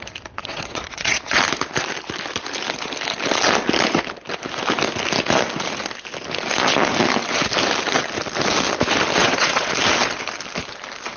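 Plastic packaging crinkling and rustling in hand: a grey poly mailer bag and the clear plastic wrap of a headrest pillow are opened and pulled about, in a run of louder surges.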